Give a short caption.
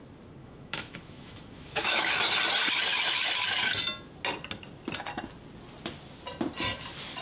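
A utensil stirring liquid in a hammered aluminium saucepan, scraping against the metal in two long spells, with scattered clinks.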